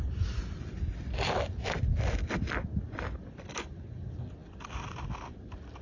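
Short scrapes and clicks of a hand handling a river stone, a quick run of them around one and a half to two and a half seconds in and a last click about three and a half seconds in, over a low steady rumble.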